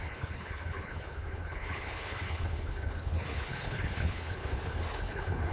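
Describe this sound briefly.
Two coupled diesel locomotives running light and passing close by: a steady low engine rumble that grows louder as they approach, dips briefly.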